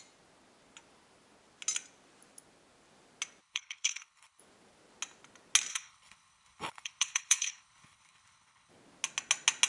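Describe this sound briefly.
Small metal clicks of a pin-tumbler lock cylinder's brass plug and pins tapping against a brass pinning tray as the plug is emptied of its pins. Scattered single clicks and short clusters.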